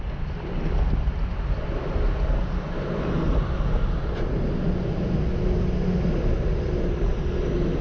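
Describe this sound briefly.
Wind buffeting the microphone over a steady low engine drone, with a few faint clicks.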